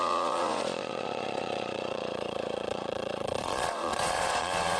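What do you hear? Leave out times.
Large chainsaw ripping lengthwise through a meranti log, running at high revs under load.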